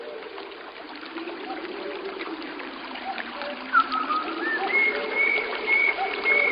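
Soundtrack of trickling, flowing water with slow gliding low tones and short recurring chirps; about four seconds in, a held higher whistling tone comes in and grows louder.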